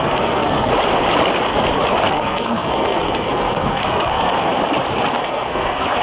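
Steady, loud rush of moving water swirling and splashing around a swimmer.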